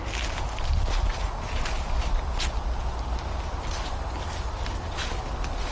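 Footsteps walking over leaf litter and soft ground, a series of irregular soft crunches, over a low steady rumble.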